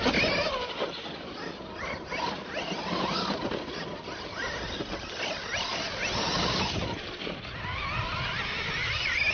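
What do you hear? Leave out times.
Losi Hammer Rey 1/10-scale 4WD RC rock racer driving hard on loose dirt: its brushless electric motor whines, rising and falling in pitch as the truck accelerates and lets off, with tires scrabbling and throwing gravel.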